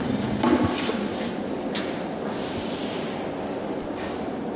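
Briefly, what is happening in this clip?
A handful of sharp knocks and clunks.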